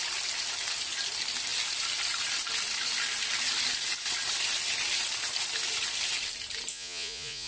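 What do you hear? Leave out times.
Chicken pieces deep-frying in hot oil in a wok.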